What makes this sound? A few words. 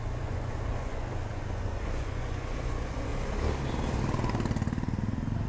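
motorcycle engine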